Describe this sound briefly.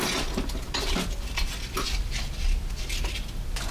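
Off-camera rummaging through tools: small metal objects clinking and knocking a few times at irregular intervals.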